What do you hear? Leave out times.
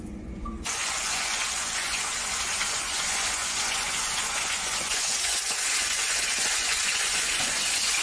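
Chicken pieces sizzling in hot oil in a frying pan, being browned before they are finished in the oven.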